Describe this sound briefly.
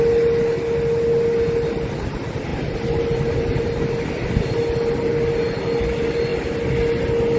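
Jet engines of a Boeing 787 at low taxi power, heard from a distance.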